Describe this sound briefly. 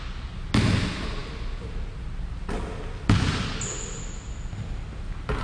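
Basketball smacking on a hardwood gym floor: about seven sharp, irregular slaps, each ringing on in a long echo through the hall.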